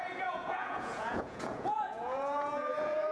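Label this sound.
wrestling ring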